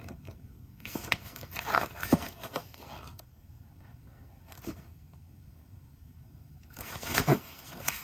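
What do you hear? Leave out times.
Pages of a glossy paper booklet being turned and flipped by hand. They rustle in several short spells, with quiet pauses between.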